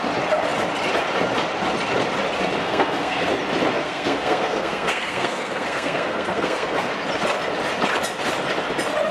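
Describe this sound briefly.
Heritage passenger train carriage rolling out of a station and gathering speed, its wheels clicking over the rail joints, heard from a carriage window.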